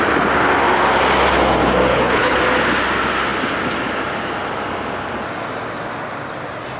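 A vehicle passing close by: a rushing noise over a low engine rumble, loudest about a second in, then fading away.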